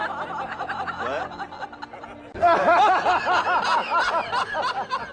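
Loud laughter in quick 'ha-ha-ha' runs. One bout tails off about one and a half seconds in, and a second bout starts suddenly about a second later.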